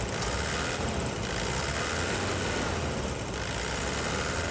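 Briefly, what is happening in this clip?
Toyota Hilux D-4D four-cylinder diesel engine idling steadily, heard close up in the open engine bay. All four injectors have just had new nozzle tips fitted to fix a stuck injector that made it knock loudly.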